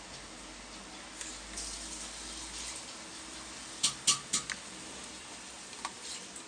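Three quick sharp clicks from small wire connectors being handled on a desktop motherboard, with a couple of fainter ticks after, over a steady background hum.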